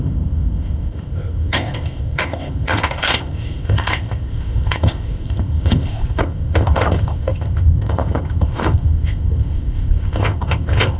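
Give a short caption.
Hand ratchet clicking, with metal clinks of tool and bolt, as the lower shock bolt is fitted and tightened through a coilover's bottom mount on the lower control arm. The clicks come irregularly, in short runs.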